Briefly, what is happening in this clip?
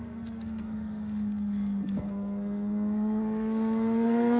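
Sport motorcycle engine pulling towards the listener, its note climbing steadily in pitch and loudness.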